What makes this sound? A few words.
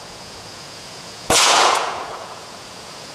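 pistol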